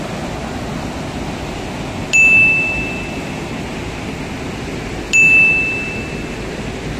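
Two loud bell-like dings about three seconds apart, each a sharp strike ringing on one clear tone and fading over about a second, over the steady rush of small waterfalls.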